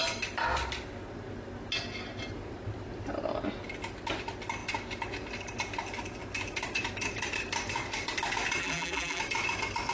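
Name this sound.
whisk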